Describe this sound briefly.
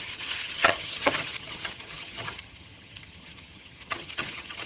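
Sardines and rice frying in a skillet: a steady sizzling hiss broken by sharp clicks and taps of a utensil stirring against the pan.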